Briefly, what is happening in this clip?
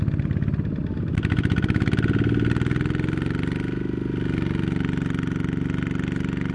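Kubota ZT140 single-cylinder diesel engine of a two-wheel power tiller running under load while the machine is bogged in deep mud.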